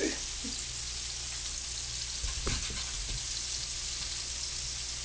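Hamburger patties sizzling as they brown in a hot cast-iron skillet, a steady hiss of frying fat, with a few low knocks about two and a half seconds in.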